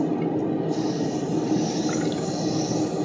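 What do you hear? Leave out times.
Eljer Patriot toilet tank refilling through its float-ball ballcock valve: a steady rush of water into the tank.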